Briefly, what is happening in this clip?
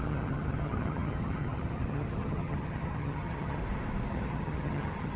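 Steady road noise of a car driving at speed, heard from inside the car, with a heavy low rumble that points to wind on the microphone.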